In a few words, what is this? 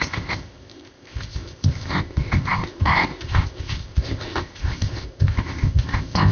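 mortar and pestle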